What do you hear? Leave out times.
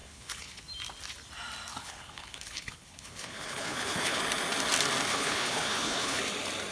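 A low outdoor background with a few small clicks.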